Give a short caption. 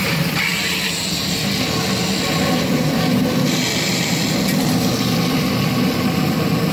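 1:1 sugar syrup gushing from a garden hose into a plastic water jug: a steady rushing hiss that starts a moment in.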